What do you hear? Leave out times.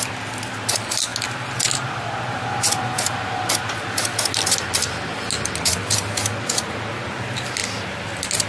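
Aerosol spray paint can fired in many quick, short bursts, each a brief hiss, coming in irregular clusters.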